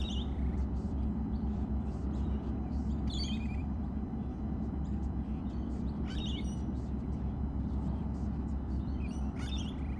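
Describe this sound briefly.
Birds calling.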